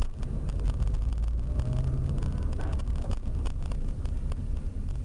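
Cabin noise of a moving car heard through a dash camera's microphone: a steady low road and engine rumble with scattered short clicks and knocks. It cuts off suddenly near the end.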